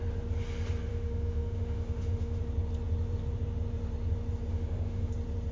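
City bus idling while stopped, heard from inside the cabin: a steady low engine rumble with a steady hum over it.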